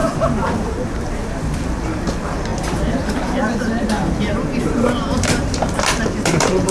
bratislava, market at zilinska street - market atmosphere IX
recorded with binaural microphones
Bratislava, Slovakia, 26 October 2013, 12:04